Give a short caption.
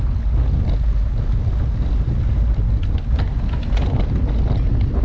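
Wind buffeting the microphone during a mountain-bike ride, a steady rumble, with frequent clicks and rattles from the bike throughout.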